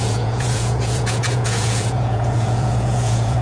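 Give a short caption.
Bristle brush swishing and scratching over the surface of a turned root-burl vase in repeated short strokes as finish is brushed on, over a steady low hum.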